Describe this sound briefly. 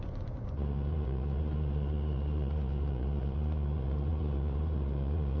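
Cessna 182's piston engine and propeller running steadily at taxi power, heard inside the cabin.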